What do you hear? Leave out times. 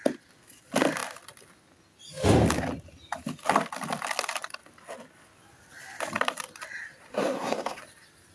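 Hands crushing and crumbling dry dirt chunks in a plastic tub: irregular crunches and gritty crumbling as the lumps break and the dust pours down.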